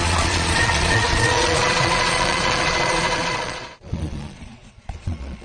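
Converted micro-cut paper shredder running with a steady geared-motor whine as it regrinds 3D-printer plastic into small chips on its final pass. It stops abruptly about three and a half seconds in, after which there is faint, irregular rustling of the plastic chips.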